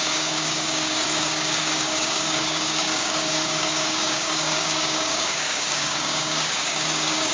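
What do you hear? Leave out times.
Single-cylinder diesel engine of about 7 hp driving a grass chopper, running steadily with nothing being fed.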